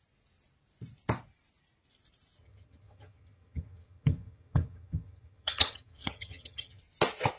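Clear acrylic stamp block and ink pad handled on a craft mat: a sharp knock, then four dull taps as the ink pad is dabbed onto the stamp. After that come a couple of seconds of clicking and rustling.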